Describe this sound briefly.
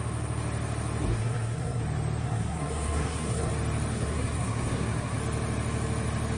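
Hydraulic power unit of a mobile car-shell baler running steadily under load, a constant motor drone with a high whine that dips in pitch and recovers several times as the press lids work.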